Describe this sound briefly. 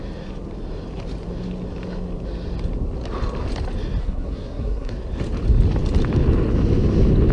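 Mountain bike riding fast down a dirt forest trail: a steady low rumble of tyres on dirt and air rushing past the camera, with the bike rattling and a few sharp knocks over bumps.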